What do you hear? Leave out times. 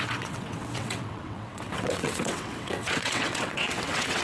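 Pages of a paperback manga volume being flipped.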